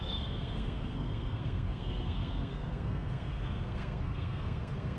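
Traffic on a busy city street: a steady low rumble of vehicles, with a few faint distant horns.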